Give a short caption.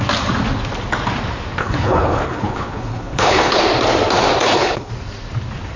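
Table tennis balls clicking and bouncing, a few sharp single taps between points.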